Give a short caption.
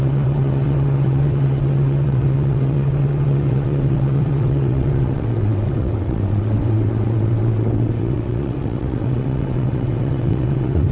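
A car driving at freeway speed: a steady low drone of engine and tyre noise.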